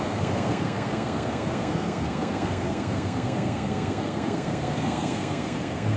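Sea surf breaking against a rocky shore: a steady rush of waves.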